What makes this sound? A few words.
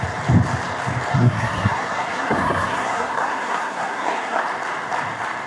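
applause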